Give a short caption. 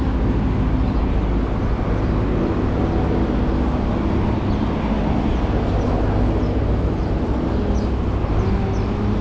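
Wind rushing over a chest-mounted action camera's microphone on a moving bicycle, a steady low rumble.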